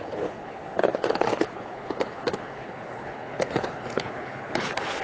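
Blustery night air with light rain: a steady rushing hiss with scattered sharp ticks and crackles, a cluster of them about half a second in.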